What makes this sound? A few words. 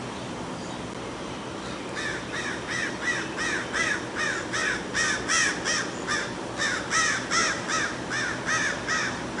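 animal call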